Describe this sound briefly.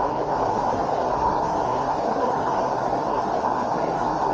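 River water rushing steadily over a rocky riffle close to the microphone, with a few brief low rumbles of wind buffeting the microphone.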